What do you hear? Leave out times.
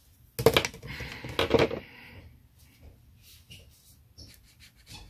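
Small scratches, taps and rubbing of a hand and painting tool working on paper on a table.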